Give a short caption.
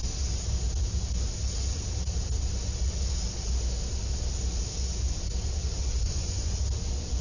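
Compressed-air spray gun hissing steadily as it sprays quartz glass coating onto a car's paint, over a steady low rumble.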